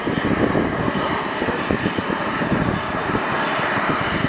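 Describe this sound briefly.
The engine of a radio-controlled MiG-29 model jet runs with a steady whine as the model rolls away down the runway, with wind buffeting the microphone.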